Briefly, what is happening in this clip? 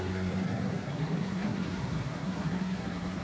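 Kubota crawler rice combine harvester's diesel engine running steadily at working speed as it harvests, growing steadily fainter as the machine moves away across the field.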